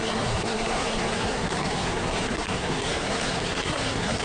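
Light rain pattering steadily: a soft hiss dotted with many small ticks of drops, over a faint steady hum.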